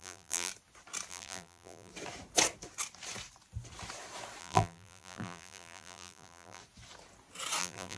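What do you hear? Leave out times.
Scissors snipping through a handbag's leather in runs of short, quick cuts with pauses between, the leather rustling as it is handled.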